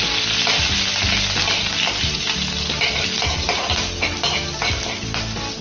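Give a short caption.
Fresh curry leaves hitting hot oil with seeds in a kadai.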